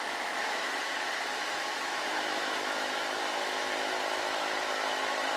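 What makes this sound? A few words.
truck engine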